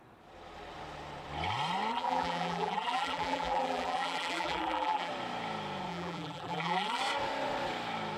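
Chevrolet Corvette Stingray's 6.2-litre V8 starting up a little under one and a half seconds in with a sharp flare, then revved up and down several times through the quad exhaust.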